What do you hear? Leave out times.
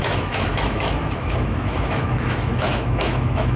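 LEGO 60337 Express Passenger Train running on plastic track under its Powered Up motor: a steady low hum, with the wheels clicking irregularly over the track joints, a dozen or so clicks in all.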